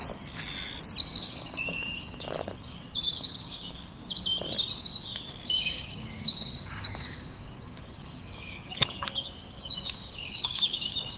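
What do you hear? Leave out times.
Songbirds singing, many short chirps and warbling phrases overlapping, with a few sharp clicks.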